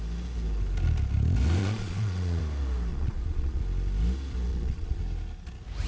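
Exhaust of a Renault 21 Nevada's 2.2-litre fuel-injected four-cylinder engine, heard close at the tailpipe, revved in several short blips that rise and fall back toward idle, the biggest at the start and about one and a half seconds in.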